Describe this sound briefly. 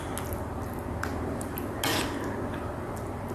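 A few light clicks of a metal spoon against a ceramic plate as rice is scooped.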